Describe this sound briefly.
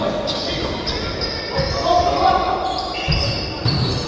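A basketball being dribbled and bouncing on a hardwood gym floor during live play, a series of irregular thuds.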